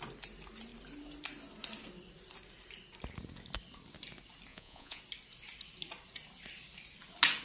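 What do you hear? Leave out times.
Spoons clicking and scraping against porridge bowls while eating.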